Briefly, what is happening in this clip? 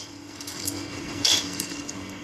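A metal spoon clinking and tapping against a bowl at irregular moments as chopped chillies, onion, ginger and spices are tipped onto grated boiled potato. A steady low hum sits underneath.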